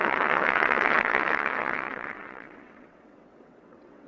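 Cricket crowd applauding, dying away about halfway through.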